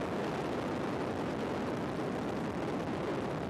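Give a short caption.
Cabin noise of a 1956 de Havilland Beaver floatplane in cruising flight.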